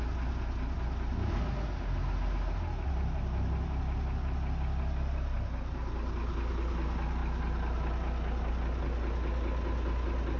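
Motorboat's inboard engine running steadily at idle, warmed up. The reported blowing, compression-leak-like noise is absent: to the owner the engine sounds normal.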